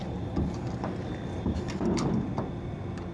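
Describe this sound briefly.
Scattered clicks and knocks of a screwdriver and metal door-knob hardware being handled.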